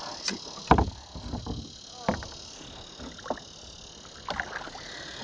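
A hooked fish splashing at the surface beside a plastic canoe as it is landed by hand, with several knocks and thumps on the hull, the loudest about half a second in. Crickets chirp steadily throughout.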